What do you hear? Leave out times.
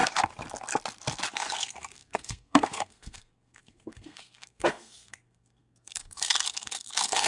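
A sealed box of hockey cards and its packs being torn open by hand: repeated bursts of tearing and crinkling wrapper, with clicks and rustles from handling between them.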